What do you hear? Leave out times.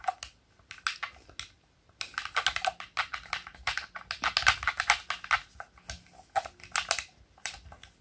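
Buttons and thumbsticks of a wired Xbox-style game controller being mashed.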